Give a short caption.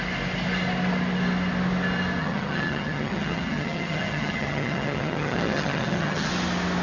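GO Transit F59PH diesel locomotive and bilevel coaches rolling past, the locomotive's engine a steady drone over the rumble of the train.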